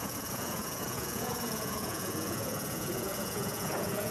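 Live-steam Gauge 1 tank locomotive running under steam, giving a loud, steady hiss.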